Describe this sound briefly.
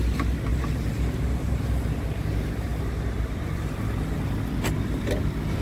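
Scania P270's five-cylinder diesel engine idling steadily, with a few light clicks as plastic filler caps are opened.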